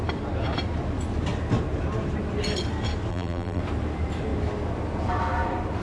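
Busy market-bar ambience: a steady low hum under background voices, with scattered clinks of plates and cutlery.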